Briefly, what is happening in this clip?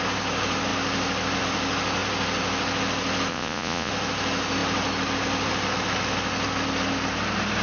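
Diesel engine of a Menck M154 cable excavator running steadily close by, a low, even drone.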